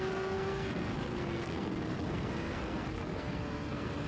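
2016 BMW S1000RR's inline-four engine running hard at high revs under wind rush, its note sinking gradually lower over a few seconds.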